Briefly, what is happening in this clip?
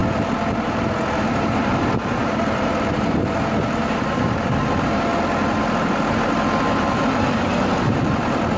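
Massey Ferguson 385 tractor's four-cylinder diesel engine running steadily while it powers a rear-mounted backhoe digging and loading sand, with a thin steady whine over the engine sound.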